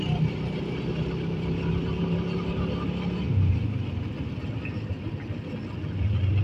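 Vehicle engine running steadily while riding through street traffic, its low hum swelling briefly about halfway through and again near the end.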